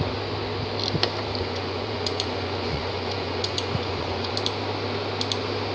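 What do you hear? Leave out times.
Scattered keystrokes on a chiclet-style computer keyboard, a few irregular key clicks at a time, over a steady low hum.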